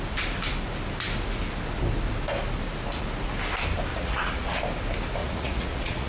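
Hand screwdriver clicking as it turns out a screw on the underside of a laptop, a few short irregular ticks about one or two a second.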